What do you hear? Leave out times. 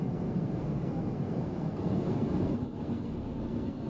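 Steady in-flight cabin noise of an Airbus A350-900: a dense rumble of airflow and engines.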